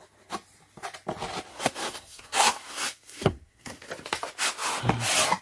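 Hard plastic torque wrench case and cardboard boxes being handled: the case rubbing and sliding in its cardboard sleeve, with irregular scrapes and knocks as the boxes are moved about.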